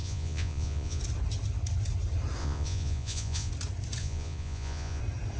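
Hand soldering a wire onto a sealed lead-acid battery terminal: light scattered clicks and crackles as the soldering iron and wire solder work the joint, most of them past the middle, over a steady low hum.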